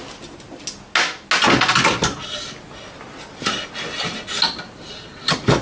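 A bicycle wheel being set into a metal truing stand and the stand's gauge arm adjusted: a string of sharp metallic clicks and clanks, the loudest a little over a second in with a quick cluster after it, and a few more near the end.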